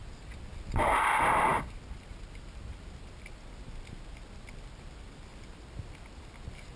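A mother dog shifting about in a whelping bed with her newborn puppies: low rustling and scraping, two brief sounds right at the start, and one short, louder noisy burst about a second in.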